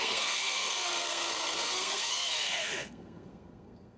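Makita XCU06 cordless brushless top-handle chainsaw cutting through a small limb for about three seconds, its motor pitch sagging and rising as the chain loads in the wood, then stopping suddenly when the trigger is released.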